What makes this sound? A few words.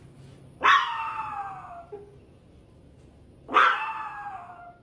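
dog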